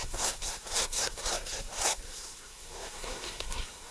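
Silky Zubat curved pruning hand saw cutting into a live tree trunk in quick, even strokes, about five a second. The strokes grow fainter and stop about halfway through. This is the back cut of a hinge cut, taken only until the tree starts to relax.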